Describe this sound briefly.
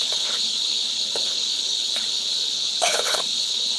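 Steady, high-pitched chorus of night insects such as crickets. A few light clinks of cookware sound over it as a pot and its lid are handled.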